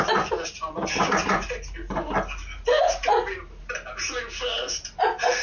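Indistinct speech: voices talking with no clear words.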